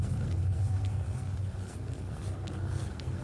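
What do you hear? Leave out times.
Maine Coon kitten purring right against the microphone while licking skin.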